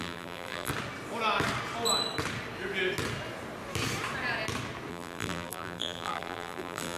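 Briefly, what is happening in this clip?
Basketball dribbled on a hardwood gym floor, the bounces ringing in the hall, with sneakers squeaking in short bursts as players cut. Spectators and players talk and call out underneath.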